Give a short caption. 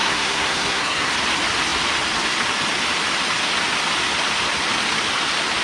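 Small waterfall pouring over rocks, a steady rush of water.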